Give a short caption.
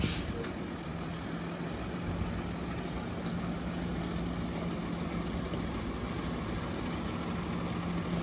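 The diesel engine of a 2009 Peterbilt 335 dump truck runs as the truck drives off.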